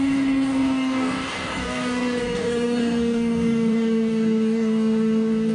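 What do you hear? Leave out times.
2006 Yamaha R6 inline-four sport bike engine at high revs on track.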